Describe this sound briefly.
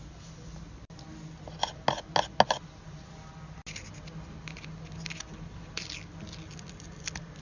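Pink plastic sticker tool tapping and rubbing on an acrylic goo card as stickers are pressed down, in clusters of quick sharp clicks over a low steady hum.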